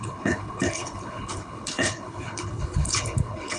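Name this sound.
cutlery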